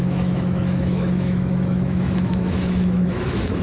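Diesel engine drone and road noise of a bus under way, heard from inside the passenger saloon near the front: a steady low hum whose note dips a little past three seconds in.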